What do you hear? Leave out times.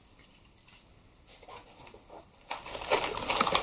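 Packaging being handled: a few faint clicks.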